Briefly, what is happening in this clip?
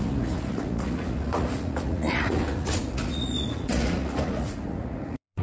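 Phone microphone handling noise with a few light knocks and clicks, followed after a brief silent gap by steady faint outdoor background noise.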